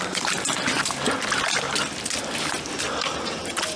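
A dog walking through wet mud, its paws making irregular small clicks and wet noises.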